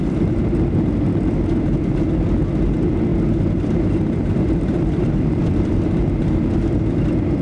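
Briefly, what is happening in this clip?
Steady cabin noise inside a Boeing 737-800 in flight: its CFM56-7B turbofan engines and the airflow past the fuselage make a constant low rumble, heard from a seat behind the wing.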